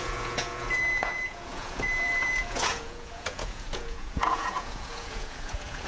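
Over-the-range microwave oven finishing its cycle: its running hum stops about half a second in and it gives two long, steady beeps, the signal that the timed heating of a bowl of butter is done. A sharp clack follows about two and a half seconds in as the door is opened, then a few light clinks as the bowl is taken out.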